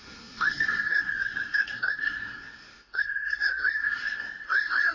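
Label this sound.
whistling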